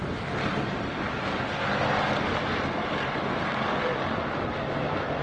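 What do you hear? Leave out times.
Field of street stock race cars lapping the track, their engines blending into one steady, unbroken drone.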